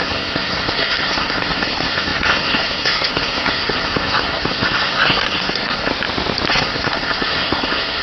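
A dog's paws stepping in shallow water over a pebble bottom: faint scattered clicks and light patter, thickest about five seconds in, over a quiet steady hiss.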